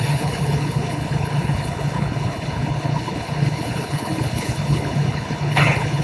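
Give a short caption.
Steady low drone of a ship's machinery at sea, with a few short sharp clatters.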